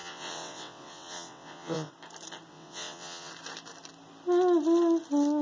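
Light clicks and rustles of small earrings being picked up and handled, followed near the end by two short, loud hummed notes from a woman's voice.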